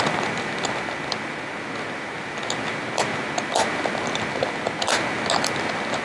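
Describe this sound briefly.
Megaminx puzzle being turned by hand: irregular sharp plastic clicks as its faces are twisted.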